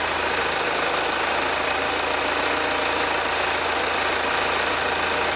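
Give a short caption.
Diesel engine idling steadily, just after being started.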